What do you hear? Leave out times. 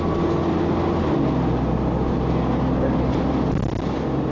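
Orion V transit bus heard from inside the cabin, its engine running under way with the pitch stepping between gears.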